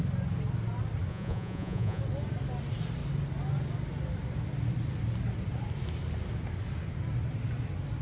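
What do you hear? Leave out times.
Outdoor street ambience: a steady low rumble of road traffic, with indistinct voices of people talking in the background.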